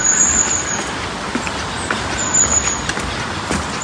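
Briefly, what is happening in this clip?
Footsteps on the plank deck of a wooden footbridge, a few faint, irregular knocks over a steady outdoor background hiss.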